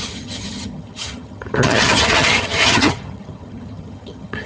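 Hands rubbing and patting flour over a ball of dough on a floured marble board: soft dry brushing with a few light scuffs, loudest for about a second starting two seconds in.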